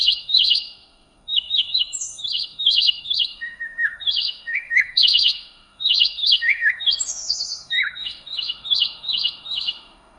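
Eurasian magpie chattering: short call notes repeated in quick runs, with a few lower notes that fall in pitch mixed in. The calling stops about a second before the end.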